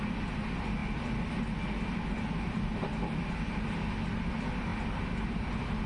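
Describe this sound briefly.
Steady, loud running noise of a moving passenger train heard from inside a coach: the rumble of wheels on rails and the carriage.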